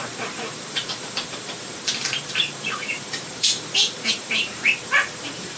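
Budgerigar chattering: a quick, irregular run of short high chirps and squeaks, sparse at first and busier from about two seconds in.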